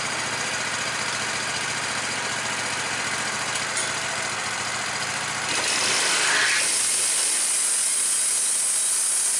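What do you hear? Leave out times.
Wood-Mizer LT15 band sawmill's engine idling.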